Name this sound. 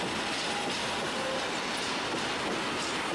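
freight train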